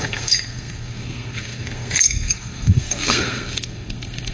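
Small metal parts of a carburetor throttle slide clicking and clinking: the jet needle, its retaining plate and spring being worked into the slide by hand. A few separate sharp clicks, the loudest about two seconds in.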